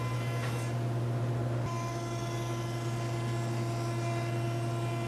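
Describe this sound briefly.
A 20-inch Jet helical-head planer running at its factory low feed rate of 24 feet per minute, a steady hum and whine as a board is fed through.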